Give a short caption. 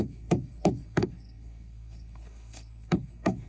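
Claw hammer tapping clips into a wooden deck board to tack down drip tubing.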